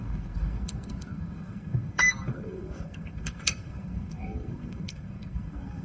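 Mostly near silence, with a few faint clicks and one short beep about two seconds in, the sound of buttons being pressed on a LEGO Mindstorms EV3 programmable brick.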